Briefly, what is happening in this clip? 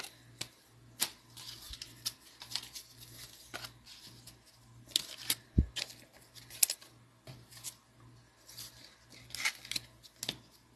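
Foil Panini Mosaic football card packs being handled and torn open. Light taps and crinkles come first.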